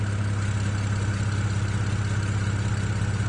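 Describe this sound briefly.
BMW E92 engine idling in the engine bay with a steady hum.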